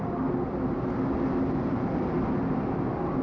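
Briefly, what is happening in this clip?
Taiwan Railways E1000 push-pull express train pulling out of the station, its passenger cars rolling past the platform with a steady running noise and a steady hum.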